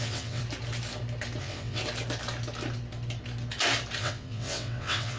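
Plastic packaging bag crinkling and crackling as it is pulled open with the hands, with a sharp rip about three and a half seconds in as the tape sealing it comes away.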